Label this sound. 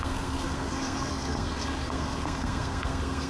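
ambience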